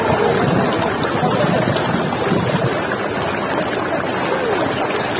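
Shallow, clear river water running over pebbles and stones, a steady rushing hiss of flowing water.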